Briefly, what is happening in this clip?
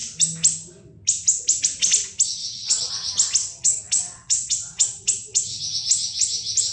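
Siri-siri songbird singing a rapid, stuttering run of sharp, high-pitched notes and short trills, in quick bursts with brief pauses, over a faint low hum.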